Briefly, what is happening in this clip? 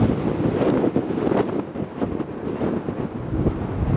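Wind buffeting the microphone during a ride on an open chairlift, a loud, gusty rushing that swells and falls throughout, with several stronger gusts.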